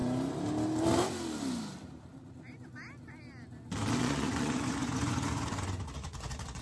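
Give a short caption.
Low rumble of a vehicle engine running, with voices in the background.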